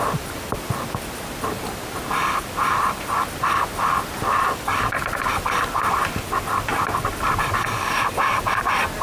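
Water sloshing and slapping against a plastic sit-on-top kayak hull in short, quick splashes, with a few sharp knocks against the boat.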